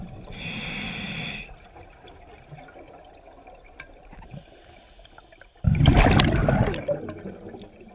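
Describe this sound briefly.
Scuba diver breathing through a regulator underwater.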